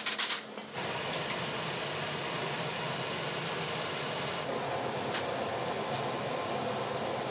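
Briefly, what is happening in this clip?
Kitchen work sounds: two sharp knocks.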